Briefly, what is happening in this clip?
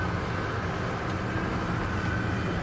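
Car engine and tyre noise heard from inside the cabin while driving at a steady speed on a paved road: a steady rumble with a faint high whine above it.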